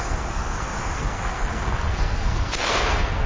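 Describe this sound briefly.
Vogelschreck (bird-scarer) single-shot firework: a shrill whistle rising in pitch as the shell climbs.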